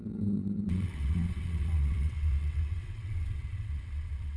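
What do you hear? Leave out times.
Mercedes-Benz C63 AMG's 6.2-litre naturally aspirated V8 exhaust note falling in pitch as the car passes.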